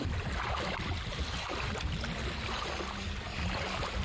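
Bangka pump boat's engine idling with a low, steady hum.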